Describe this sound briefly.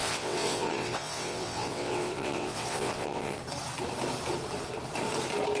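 Upturned red plastic party cups being slid and shuffled quickly across a wooden tabletop: a continuous scraping and rattling of plastic on wood, with a few sharp knocks as the cups bump and are set down.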